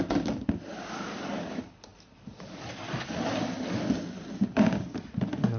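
Clear plastic hatchling tub being handled at close range: plastic scraping and rattling with sharp clicks, starting abruptly, with a short lull about one and a half seconds in.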